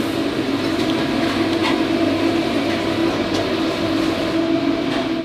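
Steady hum of commercial kitchen machinery, with a few light clicks near the end.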